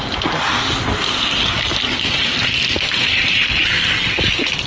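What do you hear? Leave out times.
Garden hose spray nozzle spraying water onto a Saint Bernard's wet coat.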